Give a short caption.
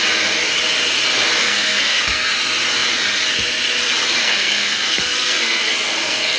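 A stick vacuum runs steadily with a constant motor whine and suction hiss as its powered brush head is pushed over carpet and rugs.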